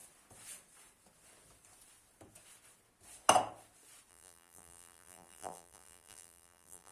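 Hands mixing and kneading dough in a glass bowl: quiet soft handling, with one loud knock against the bowl about three and a half seconds in and a fainter one about two seconds later.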